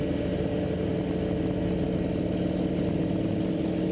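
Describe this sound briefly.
A light plane's engine drone heard from inside the cockpit in flight, running steadily at one pitch with no change in revs, over a hiss of rushing air.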